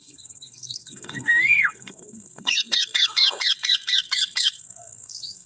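Alexandrine parakeet calling: one loud rising-then-falling whistle, then a rapid run of about nine short, falling chirps. A steady high insect trill runs underneath.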